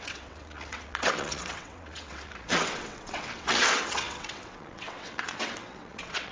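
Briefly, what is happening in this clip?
Footsteps and scuffs on a gritty, debris-strewn floor, with irregular knocks and thumps.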